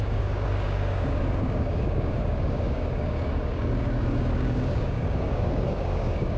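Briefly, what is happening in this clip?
Motorcycle engine running under way, with steady wind rush.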